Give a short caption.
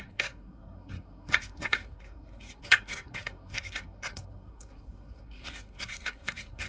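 Kitchen knife chopping soft cabbage leaves on a wooden cutting board: runs of quick taps as the blade strikes the board, broken by short pauses between runs.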